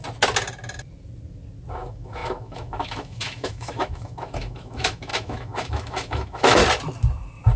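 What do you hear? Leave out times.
Clicks, knocks and rattles of a plastic steam tank being worked loose and lifted out of a Honeywell whole-home steam humidifier's sheet-metal cabinet.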